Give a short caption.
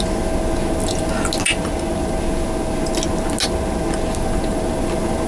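Wet squishing and chewing of a man eating beef stewed on the bone, fingers pulling the meat apart in the bowl. Two sharp clicks stand out.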